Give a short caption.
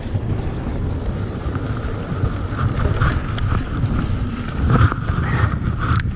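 Yeti SB150 mountain bike descending a dirt trail at speed: wind rushing over the camera microphone and the tyres rolling on dirt, with sharp clicks and rattles from the bike over bumps.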